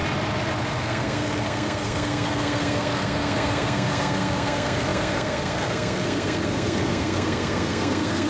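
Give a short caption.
Heavy loaded coal train passing.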